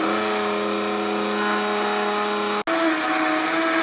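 Vitamix blender motor running fast as it grinds granulated monk fruit sweetener into a powdered sugar, with a steady whine. Near three seconds the sound breaks off for an instant and comes back higher in pitch, the blender now at high speed.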